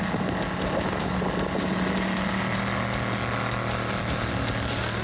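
Ultra4 buggy's engine running hard as the car drifts on the ice, holding one high steady pitch, then dropping to a lower steady pitch about halfway through.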